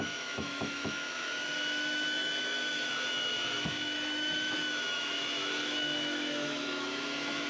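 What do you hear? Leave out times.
A motor whining steadily, its pitch wobbling slightly as the load changes.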